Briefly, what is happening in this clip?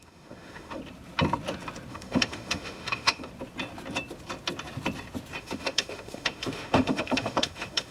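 Irregular metallic clicks and knocks as a brake caliper and its bracket are handled and worked into place over a new disc rotor.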